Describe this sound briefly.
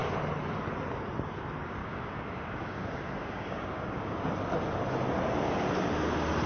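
Night-time street traffic: passing cars swell and fade over a steady low engine hum.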